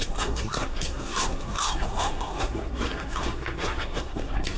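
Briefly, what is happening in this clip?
A person biting into and chewing a crisp apple slice.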